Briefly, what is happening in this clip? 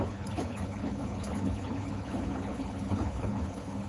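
Siemens iQ700 front-loading washing machine in its final rinse.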